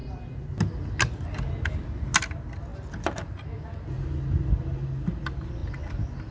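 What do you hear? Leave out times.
Sharp, irregular clicks and taps of metal tweezers working at the door hinge of a die-cast model car, with small scrapes as the metal body and plastic parts are handled.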